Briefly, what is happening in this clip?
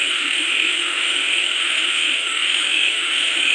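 A night chorus of many frogs calling at once: a dense, steady din of overlapping high calls, with lower croaks repeating underneath.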